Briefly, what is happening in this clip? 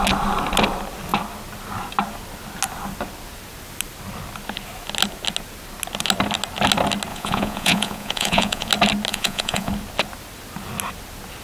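Mountain bike riding fast down a rough, rocky trail: a loud, constant rattle and rumble of tyres and frame over stones.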